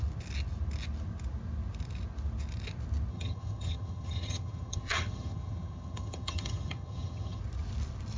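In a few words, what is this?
scissors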